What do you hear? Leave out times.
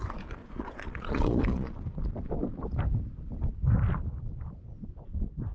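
Mountain bike descending a steep, loose stony track: tyres crunching and clattering over rocks and the bike rattling in uneven bursts, with wind buffeting the microphone.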